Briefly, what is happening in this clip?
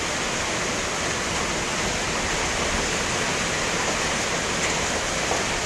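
Heavy tropical rain falling steadily, an even hiss with no let-up.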